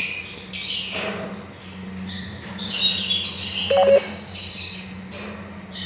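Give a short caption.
Lovebirds chirping in fast, high-pitched runs of short calls that come in busier spells, over a steady low hum.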